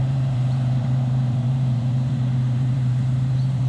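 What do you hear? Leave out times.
New Holland TX36 combine harvester's diesel engine running steadily under load while cutting wheat.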